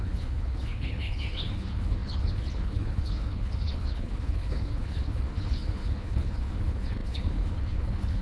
慶興廟, Wujie Township - In the temple plaza
In the temple plaza, Hot weather, Traffic Sound, Birdsong, Small village